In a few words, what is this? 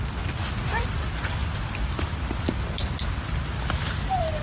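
ambience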